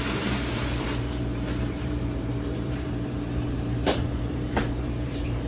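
Steady low kitchen hum, with a brief rustle just after the start and two light clicks about four and five seconds in, as food is handled on a baking pan.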